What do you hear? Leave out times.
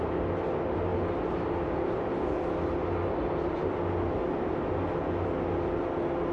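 Spray booth's exhaust fan running with a steady drone and hum.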